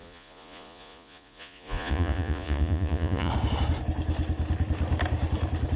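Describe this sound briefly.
Dirt bike engine running briefly.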